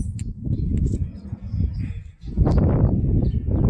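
Wind buffeting a handheld phone's microphone in an irregular low rumble, growing louder about two and a half seconds in. A bird chirps faintly near the end.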